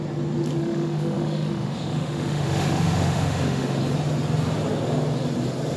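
A motor vehicle engine running steadily in the background, swelling to its loudest about three seconds in and then easing off.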